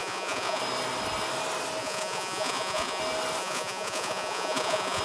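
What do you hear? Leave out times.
Shark upright vacuum cleaner running steadily with a high motor whine, sucking up scattered rice from the carpet: short clicks and spells of crackling as the grains are pulled into the machine.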